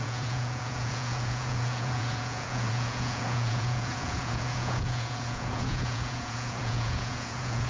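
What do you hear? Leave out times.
Suzuki outboard motor running steadily at towing speed, a constant low drone, with wind and rushing water from the wake.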